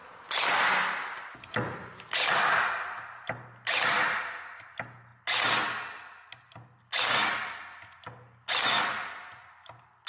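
Bielmeier 20V cordless electric staple gun firing seven times into a wooden board, about every one and a half seconds. Each shot starts suddenly and fades over about a second, with a light click between shots.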